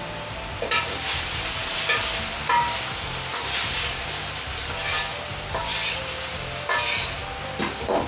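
A steel ladle scraping and clanking against a hot wok as the last stir-fried chicken and cucumber pieces are scooped out, over a light sizzle of oil. It gives a series of irregular sharp knocks, the loudest near the start and near the end.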